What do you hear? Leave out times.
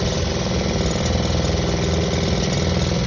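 Boat engine running steadily under way, a low drone with water splashing along the hull.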